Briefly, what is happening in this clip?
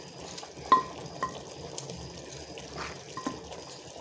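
Chicken stew simmering in a stainless steel pot, a low steady sizzle, with scattered sharp clinks and knocks of metal cookware.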